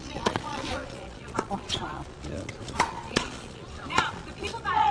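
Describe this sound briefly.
Sharp clacks of pickleballs being struck and bouncing, about seven at uneven spacing, over faint background talk.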